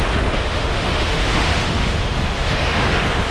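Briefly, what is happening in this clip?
Surf breaking and washing over shoreline rocks.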